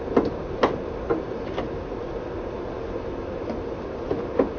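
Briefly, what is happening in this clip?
Scattered plastic clicks and rattles of an ink cartridge being handled in a large-format HP inkjet poster printer, over the printer's steady hum.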